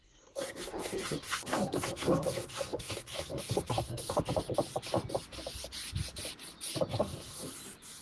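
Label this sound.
cloth rubbing wood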